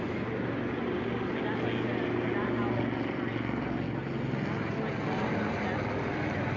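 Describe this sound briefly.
Loud, steady drone of heavy military engines running, with crowd voices mixed in.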